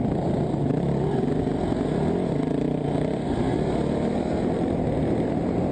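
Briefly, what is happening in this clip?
Off-road dirt bike engine running hard, its pitch rising and falling all the way through as the throttle is opened and closed.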